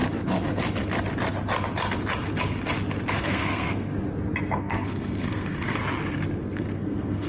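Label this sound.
knife cutting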